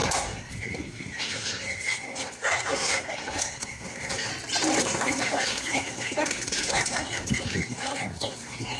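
Birds flapping their wings in irregular flurries, with short chirps among them.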